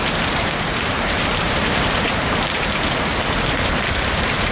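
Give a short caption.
Steady rain falling.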